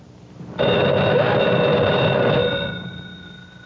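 A single ring of an old electromechanical telephone bell, starting about a second in, held for about two seconds and then dying away.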